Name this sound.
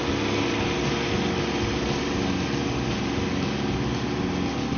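tractor engine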